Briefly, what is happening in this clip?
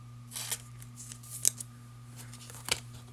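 Scattered faint clicks and rustles of trading cards and pack wrappers being handled, over a steady low electrical hum.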